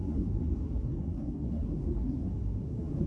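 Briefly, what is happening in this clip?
Steady low roar inside the cabin of a Boeing 737-500 during its climb: the CFM56-3 turbofan engines and the rush of air along the fuselage, heard from a seat over the wing.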